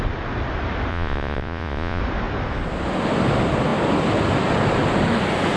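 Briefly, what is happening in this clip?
Wind buffeting the microphone, with water rushing underneath.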